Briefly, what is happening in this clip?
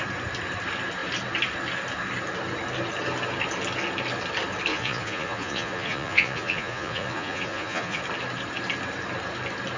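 Bakwan (vegetable fritter) batter deep-frying in hot oil in a stainless steel wok: a steady sizzle, with a few sharp clicks scattered through it.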